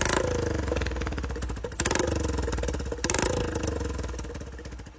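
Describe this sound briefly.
A motorcycle engine running, its pitch rising and falling a few times, with voices in the background and a few sharp knocks.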